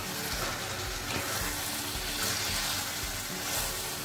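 Chicken and tomato masala sizzling steadily in a frying pan while it is stirred with a steel spatula; the tomatoes have cooked down.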